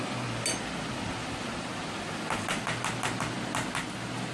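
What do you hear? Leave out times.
A metal knife tapping against a steel plate.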